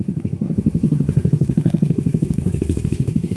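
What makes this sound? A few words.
engine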